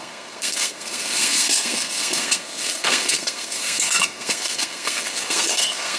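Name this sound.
handling noise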